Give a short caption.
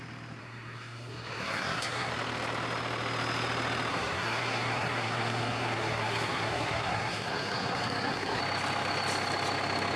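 Engine-driven sprayer running steadily throughout.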